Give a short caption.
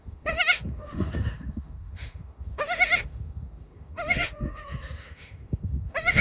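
A baby goat bleating.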